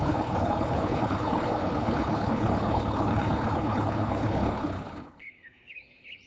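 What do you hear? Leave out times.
Birds chirping.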